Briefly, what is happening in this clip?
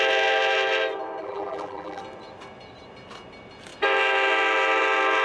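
Diesel locomotive air horn on an approaching train, sounding two long blasts, a short one and a final long one: the long-long-short-long grade-crossing signal. It grows louder as the train nears, and the rumble and clatter of wheels on rail builds under the last blast.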